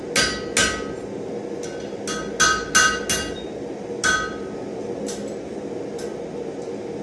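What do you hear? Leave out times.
Hand hammer blows on hot steel, flattening a forged Mjolnir pendant: a run of irregular strikes, some with a short metallic ring.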